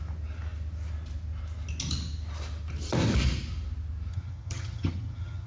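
A rubber bumper plate is slid onto a barbell sleeve and knocks home against the plate already loaded, one loud clunk a little past halfway. Lighter clicks of metal on the sleeve and collar come before and after it, over a steady low hum.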